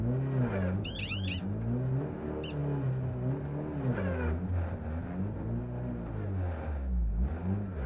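Rally car engine revved again and again, its pitch rising and falling about every two seconds, with a brief cluster of high squeals about a second in. The car is in reverse and stays nose against trees: it is stuck off the road, trying to back out.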